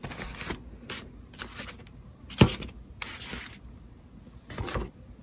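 Hands handling small objects on a work surface: a run of short rustling and scraping sounds, with one sharp knock a little before the halfway point.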